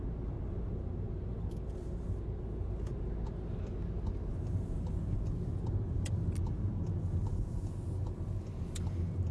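Steady low engine and road rumble heard from inside a moving car, with a few faint clicks.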